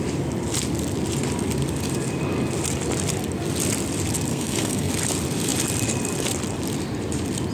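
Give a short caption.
Outdoor background ambience.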